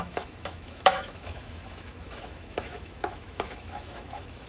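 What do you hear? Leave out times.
Meat, onions, celery, bell pepper and garlic sizzling in oil in a pot while being stirred, with a spoon scraping and knocking against the pot at irregular moments.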